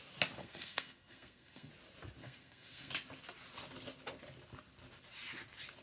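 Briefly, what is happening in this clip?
Paper pages of a notebook being turned and handled: a string of short rustles and soft clicks.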